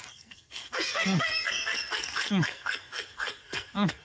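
A run of short, high-pitched laughs, about three a second, with a couple of sharp clicks near the end.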